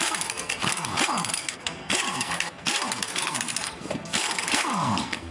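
Pneumatic impact wrench loosening a pickup's wheel lug nuts: a series of short, loud bursts, each trailing off in a falling whine as the tool spins down between nuts.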